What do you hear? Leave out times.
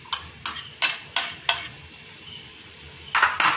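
Metal spoon knocking against a ceramic bowl to knock chopped vegetables out.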